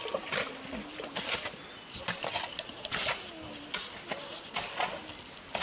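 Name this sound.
digging tool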